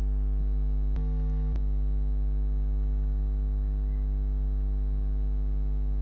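Steady electrical mains hum under the recording, with two faint clicks about a second in.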